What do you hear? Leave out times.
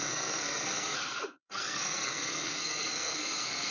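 Electric food chopper's motor whining as its blades mince raw chicken fillet with carrot and broccoli.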